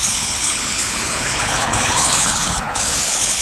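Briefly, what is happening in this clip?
Aerosol spray paint hissing from a can fitted with a Montana Level 6 fat cap, sprayed in long passes broken by brief gaps where the nozzle is let go.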